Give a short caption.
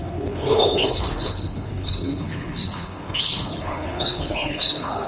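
Domestic canaries calling.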